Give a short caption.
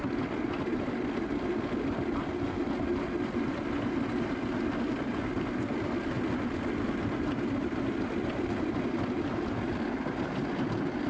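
Toboggan running down a metal trough chute.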